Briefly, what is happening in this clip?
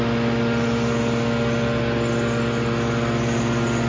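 Steady electric-motor and hydraulic hum of an automatic metal-baling and wrapping line.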